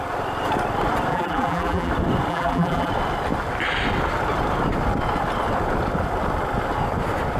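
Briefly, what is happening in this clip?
Motorcycle riding slowly over a rough gravel and rock track: the engine runs low under the noise of the tyres on loose stones, broken by frequent short knocks and thuds as the wheels and suspension take the bumps.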